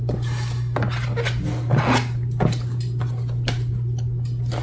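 Chamois cloth rubbed over a clear photopolymer stamp to wipe the ink off, in short rubbing strokes with a few light knocks, over a steady low hum.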